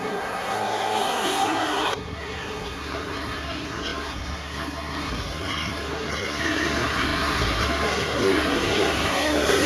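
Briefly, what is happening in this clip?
Car doing a burnout: the engine is held at high revs with the rear tyres spinning on the bitumen.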